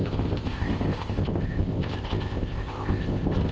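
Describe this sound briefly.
Mountain bike descending fast on a loose dirt downhill trail.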